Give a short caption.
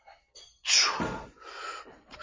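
A man's forceful, sharp exhales and a grunt as he pulls through hard reps of a seated cable row: about four short bursts.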